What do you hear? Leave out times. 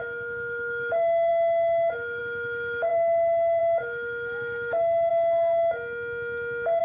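Railroad level-crossing warning siren sounding from a horn loudspeaker on the crossing mast.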